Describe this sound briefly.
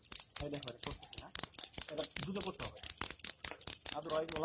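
Large-animal castration bander being worked by hand to tighten the band around a young bull's scrotum.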